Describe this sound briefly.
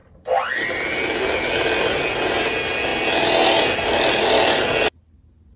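Electric hand mixer beating cream cheese icing in a bowl.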